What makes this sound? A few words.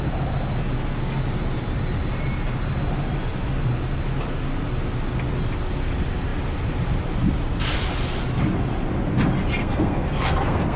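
roller coaster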